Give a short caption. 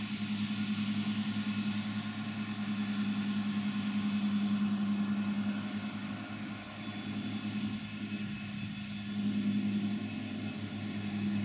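Krone BiG M self-propelled mower-conditioner working under load while mowing grass.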